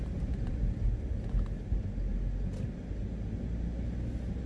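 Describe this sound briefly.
Inside a moving car on a wet road.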